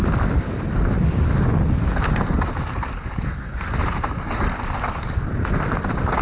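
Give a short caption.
Mountain bike descending a dirt trail at speed: wind rushing over the microphone and tyres rumbling on dirt, with frequent short clatters as the bike rattles over bumps.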